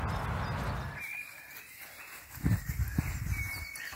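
Wind rumbling on the microphone outdoors, cut off suddenly about a second in; after it, a quieter open-air background with faint bird chirps and a few soft footsteps on grass.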